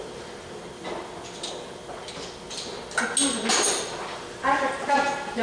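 Sharp metallic clicks and clinks as a weight-pull harness is clipped to the cart, followed near the end by a short pitched vocal sound.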